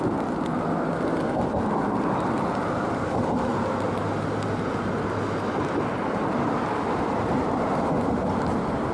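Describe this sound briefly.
Wind buffeting the microphone outdoors.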